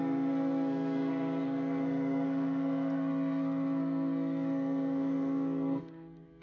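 Cruise ship's horn sounding one long, steady blast, a deep tone rich in overtones, that cuts off about five and a half seconds in. Near the end, taiko drum strikes begin.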